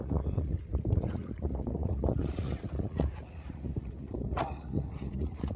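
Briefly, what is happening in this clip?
Wind buffeting the microphone in uneven gusts, a low rumble throughout.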